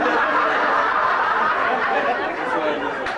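A seated audience laughing and chattering, many voices overlapping at once.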